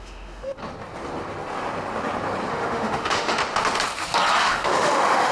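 Skateboard wheels rolling on rough tarmac and growing louder, then a run of sharp clacks as the board pops onto a steel stair handrail and grinds down it, with the loudest, harshest scraping about four seconds in. The wheels keep rolling steadily after the landing.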